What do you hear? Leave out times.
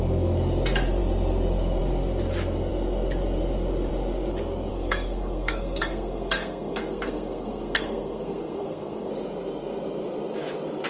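Hand hammer striking a red-hot railroad spike against an anvil as it is bent around a pin jig into a hook, each blow ringing. A few scattered blows come first.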